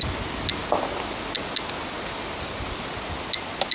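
Terra-P dosimeter clicking: about ten short, high clicks at irregular, random intervals, some in quick clusters and others spaced out, each one a counted particle. The sparse rate matches the display's normal background of about 0.15 µSv/h.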